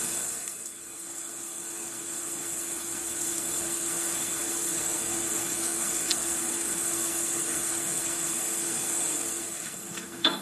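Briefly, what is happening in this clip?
CNC-converted 9x20 benchtop metal lathe running a turning pass on a bearing adapter: a steady motor and spindle whine with hiss.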